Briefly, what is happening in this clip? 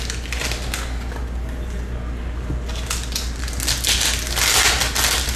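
Foil trading-card packs being crinkled and torn open by hand, in irregular bursts of crinkling with a few sharp clicks, over a steady low hum.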